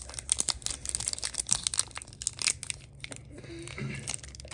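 Foil booster-pack wrapper being torn open by hand: a run of crinkling, crackling tears, busiest in the first three seconds or so and thinning out near the end.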